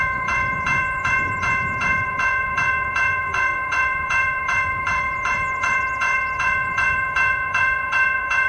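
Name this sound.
crossing bell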